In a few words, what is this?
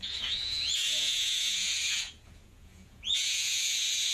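kite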